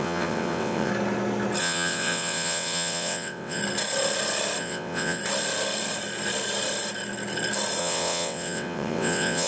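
Drill press running with a steady hum while a hole saw bores into a block of wood. From about one and a half seconds in there is a loud rasping cut, with a few short breaks as the feed eases off, and it stops near the end.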